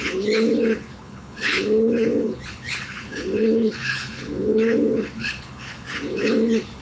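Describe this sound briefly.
Domestic fancy pigeons cooing.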